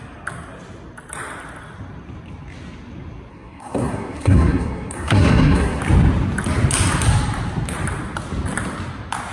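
Table tennis ball clicking off the paddles and the table in a quick back-and-forth. From about halfway in there are loud, heavy thuds of feet on the floor as a player moves and lunges.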